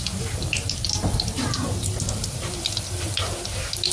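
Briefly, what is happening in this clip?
Fish patties shallow-frying in hot oil in a wok.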